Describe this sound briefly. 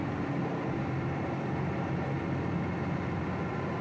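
Vögele Super 1800-2 crawler asphalt paver running, its diesel engine giving a steady, even drone with a few faint steady whining tones over it.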